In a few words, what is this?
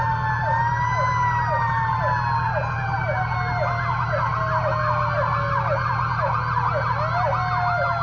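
siren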